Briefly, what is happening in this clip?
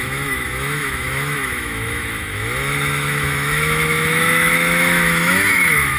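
2018 Ski-Doo Summit X snowmobile's two-stroke engine running under way, its pitch rising and falling with the throttle.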